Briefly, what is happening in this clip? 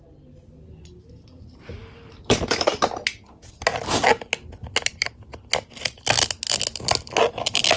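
Velcro on toy plastic fruit and vegetables ripping apart as a plastic toy knife cuts through the pieces on a plastic cutting board. Several spells of short crackly rips and plastic clacks come with quiet gaps between.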